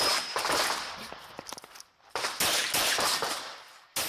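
9mm semi-automatic pistol firing shots in quick, uneven strings, each crack followed by a short echo: one right at the start, a cluster around two and a half to three seconds in, and a last shot near the end.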